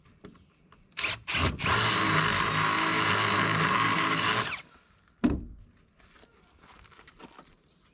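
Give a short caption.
Cordless drill boring a hole through a plastic recovery (traction) board: two quick blips of the trigger.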